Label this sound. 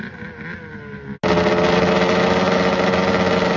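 snowmobile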